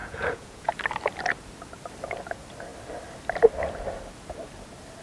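Water sloshing and gurgling around a boat-mounted action camera as it dips below the surface, with scattered irregular knocks and clicks; the sharpest comes about three and a half seconds in.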